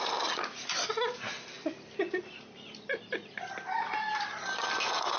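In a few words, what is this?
rooster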